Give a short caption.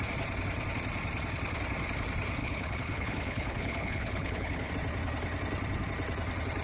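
Small boat's engine running steadily at an even pitch and level.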